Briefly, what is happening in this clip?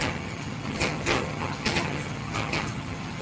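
Open wood fire burning in a metal tub fire pit in the rain: irregular crackles and pops over a steady hiss.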